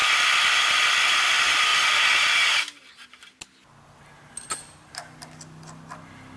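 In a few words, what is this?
air gun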